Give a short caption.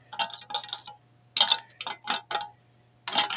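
A plastic toy figure and its tool knocking and scraping against a clear plastic tape dispenser.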